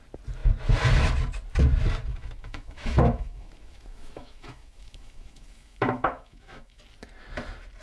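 Plywood shelf and upright panel being knocked and scraped into place by hand: a series of wooden thunks and rubbing scrapes, the loudest about two and a half seconds in.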